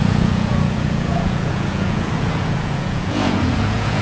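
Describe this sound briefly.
Night street traffic.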